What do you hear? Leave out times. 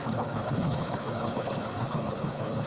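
CASE crawler excavator's diesel engine running and its steel tracks clattering as it travels, heard from a long way off. Uneven low rumbles swell and fade throughout.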